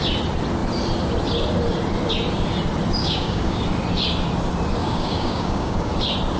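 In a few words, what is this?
bird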